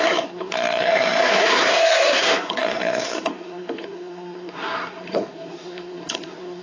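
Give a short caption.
Hand-held electric drill running in two bursts, boring into the wooden corner of a harp's soundbox.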